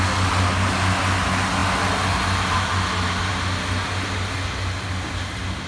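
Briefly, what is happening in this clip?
Northern Class 142 Pacer two-car diesel railbus moving off.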